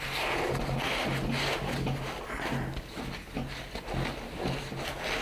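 Nylon fabric and webbing rustling and scraping as a backpack's rolled-up waist belt is pushed and tucked into the sleeve behind its back panel, with a low hum underneath.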